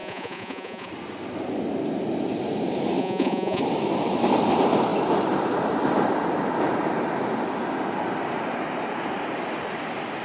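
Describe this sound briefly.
Surf breaking and washing up a coarse sand and pebble beach: a long swell of rushing water that fades.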